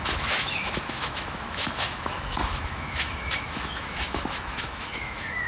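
Tennis rally on a clay court: a series of sharp pops from racket strings striking the ball and the ball bouncing, about one a second, the loudest about two and a half seconds in, with footsteps scuffing on the clay between shots.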